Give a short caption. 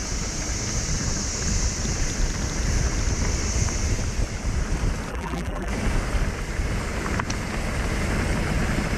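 Wind buffeting the microphone and mountain-bike tyres rolling over a dirt trail as the bike descends at speed, a steady rumbling rush.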